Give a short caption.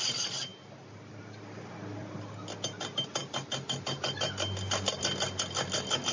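A hand-held turning tool cutting a large log spinning on a wood lathe: a fast chattering scrape as the blade bites into the wood and throws off shavings. It breaks off for short moments several times.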